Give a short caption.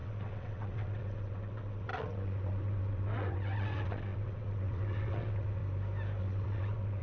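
JCB 3DX backhoe loader's diesel engine running with a steady low drone while the backhoe digs, with a few short knocks from the arm and bucket.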